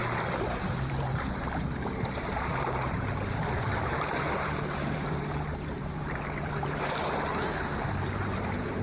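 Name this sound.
wind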